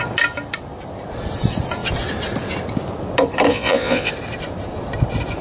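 Telescope truss tubes being handled and seated in their sockets on the truss adapter ring: a few light metallic clicks, a scraping slide, then two sharp clinks about half a second apart near the middle, followed by lighter ticks.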